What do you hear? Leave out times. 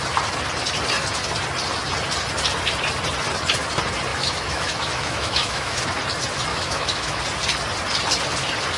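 Steady rain falling on a wet, puddled walkway: a continuous even hiss dotted with many small drop ticks and splashes.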